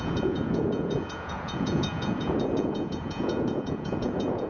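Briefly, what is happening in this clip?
Diesel locomotive horn of the lead unit, a CN GP38-2W, sounding for the grade crossing as it approaches. There are three blasts.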